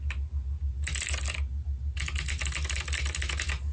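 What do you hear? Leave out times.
Typing on a Womier K66 mechanical keyboard with unlubed Gateron Blue clicky switches: a fast run of sharp clicks from the keypresses. The typing comes in runs broken by several short pauses.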